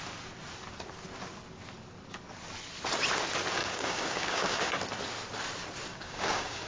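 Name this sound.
fabric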